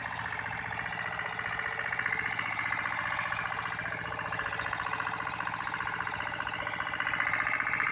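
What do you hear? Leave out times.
Heavy diesel engine of the Scania P380 prime mover running steadily at low speed, hauling the loaded multi-axle trailer.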